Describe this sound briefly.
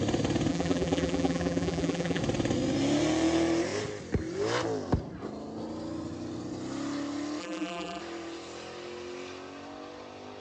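High-horsepower donk drag cars' engines revving and running, the pitch swinging up and down several times. The sound changes abruptly a few times.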